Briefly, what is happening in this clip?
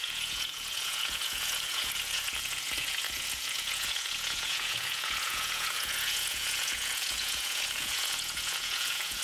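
Salmon fillets frying in oil in a saucepan: a steady sizzle with fine crackling spatter, as a silicone spatula turns the fillets over.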